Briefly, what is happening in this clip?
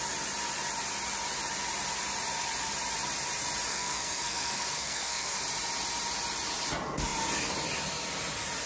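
Carpet-cleaning extraction wand spraying hot water and sucking it back up through the carpet: a steady strong hiss of vacuum airflow with a faint steady whistle.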